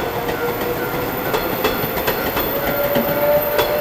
Xuejin Rd., Wujie Township - railroad crossing
At railroad crossing, Close to the track, Traffic Sound, Trains traveling through
Zoom H6 MS+ Rode NT4
Yilan County, Taiwan